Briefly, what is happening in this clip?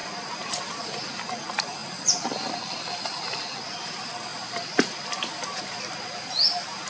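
Outdoor ambience.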